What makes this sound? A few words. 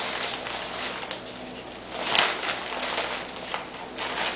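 plastic wrapper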